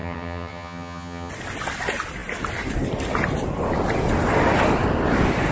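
Ocean surf breaking on a sandy beach, growing louder about halfway through as a wave comes in, with wind rumbling on the microphone.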